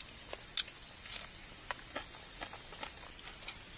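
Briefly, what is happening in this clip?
Forest insects trilling in one steady high-pitched drone, with scattered faint clicks and taps.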